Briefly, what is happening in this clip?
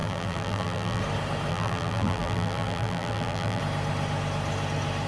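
The Caterpillar 3406B inline-six diesel of a 1988 Freightliner FLC-64 crane truck running at a steady speed while the crane is worked.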